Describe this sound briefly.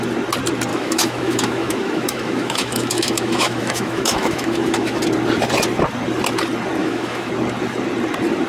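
Bench work while a chip is soldered onto a circuit board: a steady low hum with frequent sharp clicks and taps from tools and hands handling the board.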